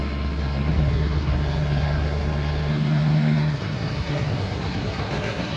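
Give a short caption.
Heavy diesel engine running steadily at low speed.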